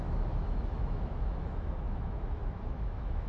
Berlin, Gleisdreieck, Westpark
Gleisdreieck Berlin, the area is under massive reorganisation, from an industrial wasteland to a recreation area.
saturday ambience, recording the air (and testing new mics)